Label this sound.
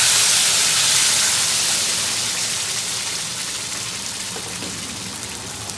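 frying food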